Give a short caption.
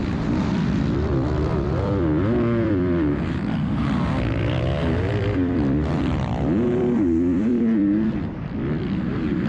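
Motocross bike engine heard from the rider's helmet, revving hard and falling off again many times as it is ridden over jumps and through corners, with other dirt bikes racing close by.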